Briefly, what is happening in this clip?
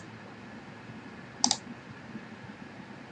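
Computer mouse clicking.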